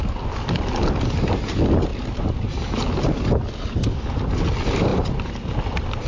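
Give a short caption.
Wind rushing over the microphone of a camera on a mountain bike descending a dirt trail, with steady tyre noise on the dirt and many quick knocks and rattles from the bike over bumps.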